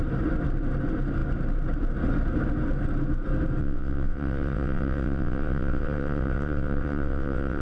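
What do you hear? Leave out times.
Cub Cadet LTX1050 KW lawn tractor's engine running steadily at working speed under the load of plowing snow, its note wavering slightly now and then.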